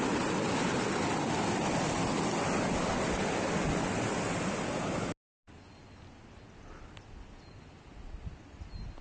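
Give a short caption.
Small mountain stream rushing and splashing over stones and a little cascade, a steady even sound.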